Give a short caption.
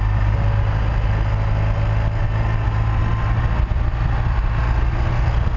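The 1984 BMW R100RS's air-cooled flat-twin (airhead boxer) engine running steadily as the bike is ridden.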